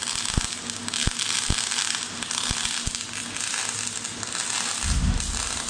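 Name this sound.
MIG welder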